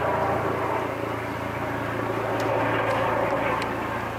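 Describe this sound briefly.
Eurocopter EC135 helicopter flying overhead, heard from the ground as steady rotor and turbine noise.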